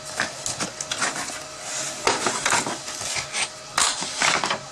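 Thin wooden craft pieces being picked up, moved and set down on a table: a series of light clicks and knocks with some rustling, the two sharpest knocks about two and four seconds in.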